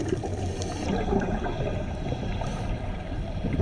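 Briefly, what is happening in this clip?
Scuba regulator breathing heard underwater.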